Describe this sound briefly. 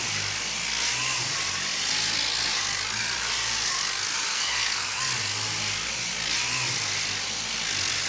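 Sandpaper rasping over cured body filler in repeated criss-crossing strokes, taking off the guide coat to show the high and low spots on the panel.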